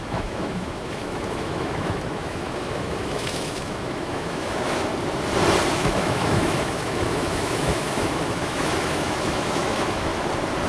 鳳坑漁港, 新豐鄉 - Seawater impact pier
Seawater impact pier, Seawater high tide time, Small pier
Zoom H2n MS+XY